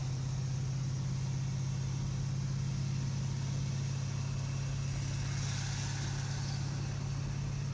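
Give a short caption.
1966 Ford Mustang's engine and exhaust heard from inside the cabin while driving.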